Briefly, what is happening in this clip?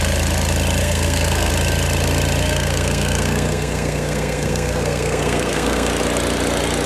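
Engine of an old Vermeer stump grinder running steadily.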